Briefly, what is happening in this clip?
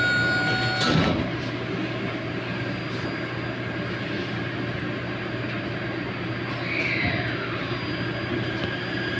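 Taipei Metro train heard from inside the car.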